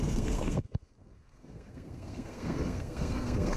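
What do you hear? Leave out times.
Wind buffeting the camera microphone over the rumble and rattle of mountain-bike tyres rolling down a gravel forest trail.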